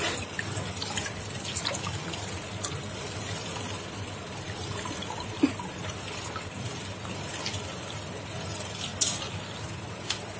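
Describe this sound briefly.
Water trickling out of an RO membrane housing into a steel bowl as the membrane is back-flushed with reversed flow to push out trapped dirt and salt, with scattered drips and a few sharper clicks.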